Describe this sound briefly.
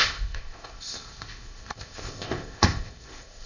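Gloved hands handling plugs and cables at a power strip: a few faint clicks and knocks.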